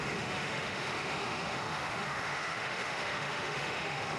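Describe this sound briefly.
Boeing 737-800's CFM56-7B jet engines running steadily at low thrust as the airliner taxis, a constant hiss with a high steady whine.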